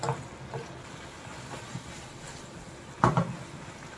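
Prawns sizzling in a reducing soy-and-oyster sauce in a wok, a steady hiss, as a metal spatula stirs and scrapes against the pan. The spatula clatters briefly just after the start and loudest about three seconds in.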